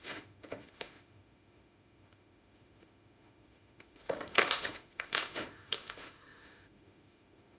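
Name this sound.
slime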